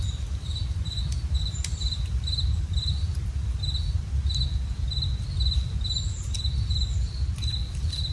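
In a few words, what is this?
insect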